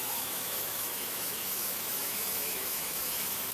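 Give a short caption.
Steady, even hiss with a faint low hum underneath, like a fan or air handler running.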